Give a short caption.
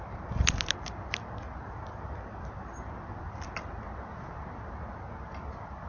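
A great tit leaving a wooden box feeder.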